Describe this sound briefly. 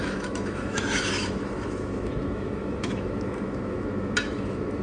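Metal utensil scraping and clinking against a stainless steel pan as chicken and vegetables in thick sauce are stirred, in short irregular strokes over a steady low hum.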